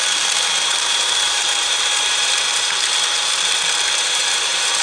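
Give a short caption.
The electric drum motor and gearbox of a Huina remote-control concrete mixer truck, running with a steady high-pitched whine and gear chatter as the drum turns to discharge concrete down the chute.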